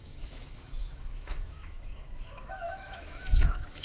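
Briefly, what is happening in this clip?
Crisp crackling of deep-fried battered frog being torn apart by hand and chewed, with sharp crackles throughout.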